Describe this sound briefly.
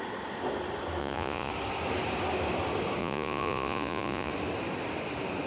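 Subway train in an underground station.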